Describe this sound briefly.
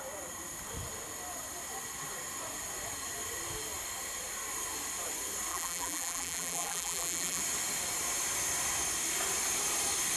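Southeastern Class 395 Javelin electric multiple unit running into the station and braking.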